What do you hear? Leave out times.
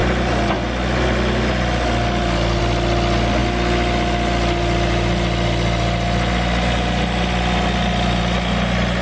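John Deere 110 backhoe loader's Yanmar four-cylinder diesel engine running steadily at idle.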